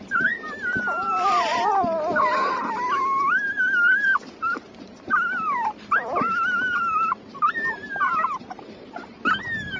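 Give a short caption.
Five-day-old puppies whining and squealing while they nurse.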